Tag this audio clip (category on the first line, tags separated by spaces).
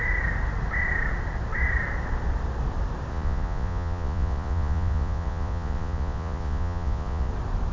Soundscapes > Nature
phenological-recording field-recording alice-holt-forest soundscape nature meadow raspberry-pi natural-soundscape